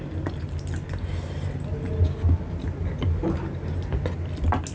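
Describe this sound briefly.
Hard shells of spiced tiger snails giving irregular sharp clicks and taps as they are handled and picked at with the fingers over a bowl of sauce, with occasional wet, saucy sounds and a little chewing. A steady low hum runs underneath.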